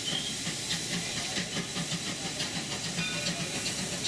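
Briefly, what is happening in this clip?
Narrow-gauge steam locomotive standing with steam hissing steadily, over a low pulsing throb from the engine.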